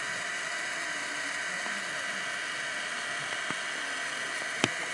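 Steady outdoor background hiss with a steady high tone running through it and faint distant voices, broken by a single sharp click near the end.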